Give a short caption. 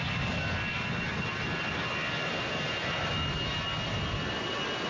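Twin jet engines of an Airbus A320-family airliner running at low power.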